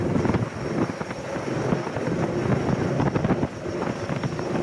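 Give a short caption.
A moving passenger train heard from inside the coach by a barred window: a steady loud rumble and rush of wheels on the rails and passing air.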